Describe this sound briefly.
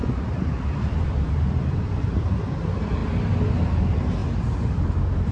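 City buses passing close one after another in heavy traffic, their diesel engines giving a steady low rumble.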